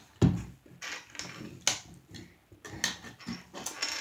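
Handling noise: a few irregular knocks and rustles, the loudest knock about half a second in.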